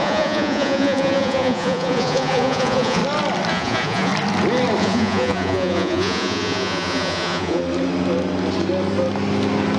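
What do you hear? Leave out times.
Touring autocross race cars' engines running hard on a dirt track, several engine notes rising and falling as the cars rev, shift and pass.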